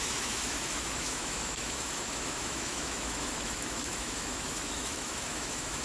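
Steady rain falling on wet asphalt and puddles: an even hiss with scattered ticks of single drops.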